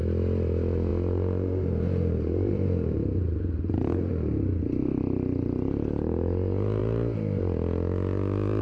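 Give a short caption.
TVS Apache RTR 200 4V's single-cylinder engine through a full-system SC Project aftermarket exhaust, under way. The note is very loud and bassy.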